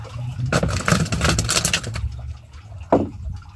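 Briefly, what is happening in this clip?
Water splashing and dripping as a freshly caught grouper is handled and unhooked over the side of a small wooden boat.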